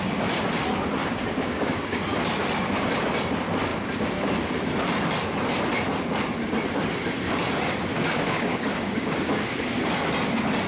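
Freight train of loaded flat wagons rolling past close by, a steady rumble of wheels on rail with repeated clicking as the wheels cross rail joints.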